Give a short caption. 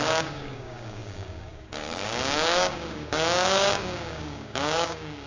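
Several small four-cylinder demolition derby cars' engines revving hard, the pitch climbing and dropping again and again as they accelerate, back off and shove into one another, with more than one engine heard at once.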